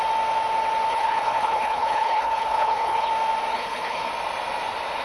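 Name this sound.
model train sound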